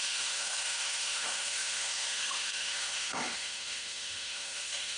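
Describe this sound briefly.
Kidney beans and onions sizzling in hot oil in a stainless steel kadai while being stirred with a silicone spatula: a steady frying hiss.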